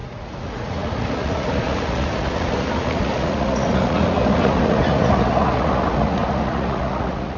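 1965 Bentley S3 Continental, with its V8 engine, driving past at low speed over cobblestones: engine and tyre noise swell to a peak in the middle, then fade as the car moves away.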